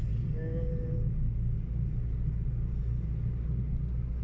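Steady low rumble of a moving car's engine and road noise, heard from inside the cabin.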